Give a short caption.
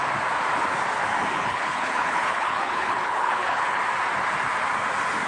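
Distant VIA Rail F40PH-2 diesel locomotive approaching as a steady, slowly growing drone and rush.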